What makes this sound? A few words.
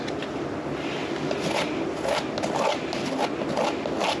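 scraping tool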